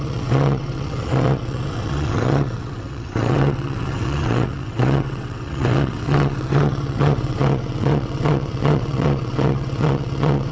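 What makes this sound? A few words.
truck engine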